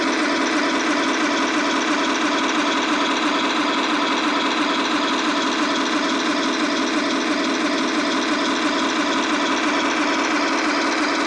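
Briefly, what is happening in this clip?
Simulated tank engine idling steadily, played by the sound unit of a Tamiya 1:16 scale RC Tiger I through its small built-in speaker, with little deep bass.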